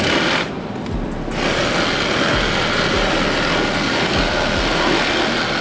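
Handheld cordless power tool running against a fiberglass deck panel, stripping off old foam, easing off briefly about half a second in.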